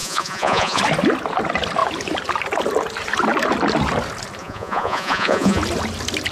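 Canoe being paddled: paddle strokes in the water with scattered small splashes, drips and gurgles around the boat.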